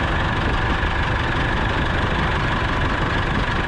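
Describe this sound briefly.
Case CX90 tractor's Perkins four-cylinder diesel idling steadily, just started and running well after its water pump replacement.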